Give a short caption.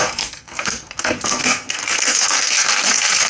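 Thin clear plastic blister packaging crackling and crinkling as it is handled and an action figure is pulled out of it.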